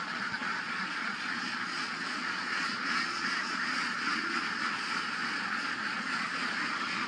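A large flock of laying ducks, some 1,400 birds, quacking together in a dense, steady mass of calls with no single bird standing out.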